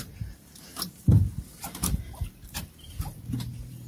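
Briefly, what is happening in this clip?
A fishing handline being hauled in hand over hand with a fish on, the line rubbing and swishing through the hands in short soft strokes.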